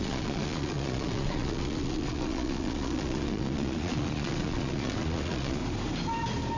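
A D12E diesel locomotive and its passenger coaches passing a few metres away on street-running track, a loud, steady rumble and rattle of engine and wheels. A steady horn tone sounds for about a second, about six seconds in.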